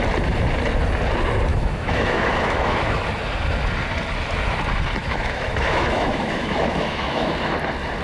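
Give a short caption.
Mountain bike descending a loose dirt and gravel trail, heard from a camera on the bike: steady wind rush over the microphone mixed with tyre noise on the dirt and rattling of the bike over bumps.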